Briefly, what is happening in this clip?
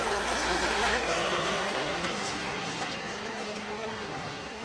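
Compact utility tractor's diesel engine running as the tractor drives past and away.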